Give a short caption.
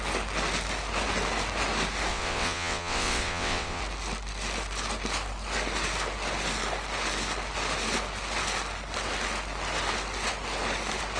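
A soap-lathered mesh bath loofah being squeezed and kneaded by hand in thick foam.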